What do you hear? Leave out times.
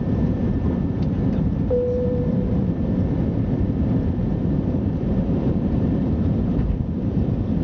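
Cabin noise of an Airbus A320neo climbing out just after takeoff: its engines at high thrust make a loud, steady, dense low rumble mixed with airflow noise.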